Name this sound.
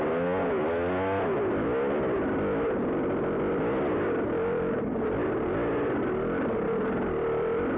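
dirt bike engine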